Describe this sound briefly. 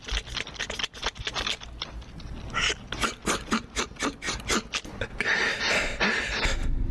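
A dwarf hamster crunching and nibbling hard dry food bits, a fast irregular run of loud crackling clicks in clusters with brief pauses.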